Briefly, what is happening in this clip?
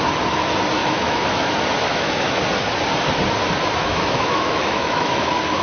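Cyclone gale blowing steadily.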